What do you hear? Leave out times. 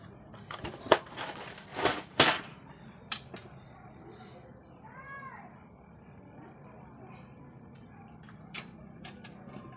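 Small metal crimp terminals rattling and clicking in a plastic parts tray as a hand sorts through them.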